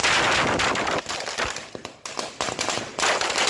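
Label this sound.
firecracker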